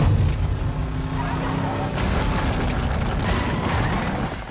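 A heavy vehicle crashing down stone steps: a dense, loud low rumble with scattered bangs and knocks, and an engine tone that drops away about one and a half seconds in.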